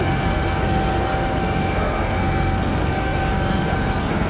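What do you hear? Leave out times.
Emergency vehicles' engines and equipment running at a standstill: a steady loud drone with a constant high whine over it.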